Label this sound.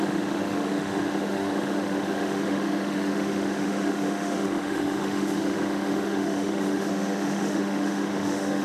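motor hum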